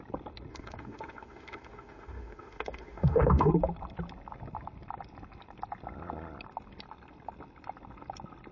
Povojné, Horný Tisovník, Slovensko - Minerálny prameň
Underwater recording of "Horny Tisovnik" mineral spring.